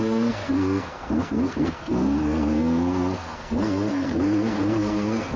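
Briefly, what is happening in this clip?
Beta 200RR two-stroke enduro engine being ridden on and off the throttle, its pitch rising and falling continually.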